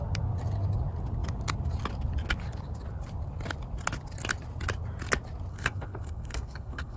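Small carving blade of a Schrade Old Timer folding whittling tool shaving a stick of wood: faint, irregular little scrapes and clicks as thin curls are cut off, several a second.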